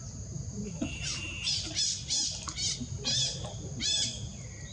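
Infant macaque crying in a run of about seven short, shrill squeals, starting about a second in. A steady high insect whine runs underneath.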